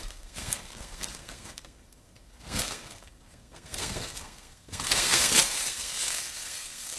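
Plastic grocery bag being moved and handled, crinkling and rustling in separate bursts. The longest and loudest stretch of crinkling comes a little past halfway and lasts over a second.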